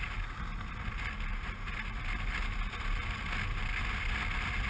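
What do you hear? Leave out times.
Suzuki V-Strom 650 motorcycle's V-twin engine running at road speed, mixed with wind rushing over the microphone.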